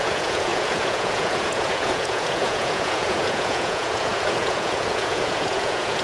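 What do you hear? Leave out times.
Shallow mountain stream flowing steadily over rocks and small rapids, an even, unbroken rush of water.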